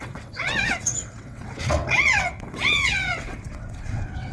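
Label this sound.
cat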